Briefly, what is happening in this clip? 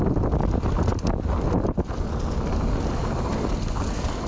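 Mountain bike running down a dry dirt trail: tyres rumbling over the ground, with a constant clatter of knocks and rattles from the bike as it hits bumps. Wind buffets the GoPro's microphone throughout.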